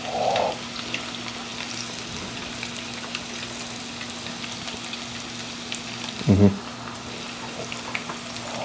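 Pieces of breaded catfish frying in hot oil in a pan: a steady sizzle with fine, continuous crackling.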